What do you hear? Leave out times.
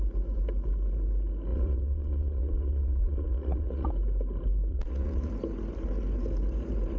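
Steady low wind rumble on a handlebar-mounted camera's microphone, with tyre and road noise from a B'Twin Riverside 900 hybrid bicycle riding on paved paths.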